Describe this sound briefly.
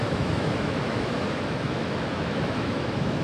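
Ocean surf.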